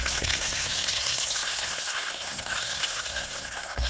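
Hot oil sizzling and crackling steadily as chicken rolls deep-fry in a pan. Soft low knocks just after the start and about four seconds in, as steel tongs lift rolls out.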